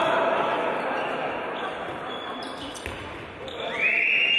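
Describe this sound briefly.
Handball bouncing on a wooden court in a large, echoing sports hall during play.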